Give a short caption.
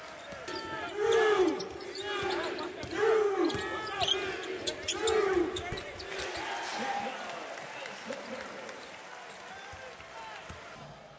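Basketball game sound in an arena.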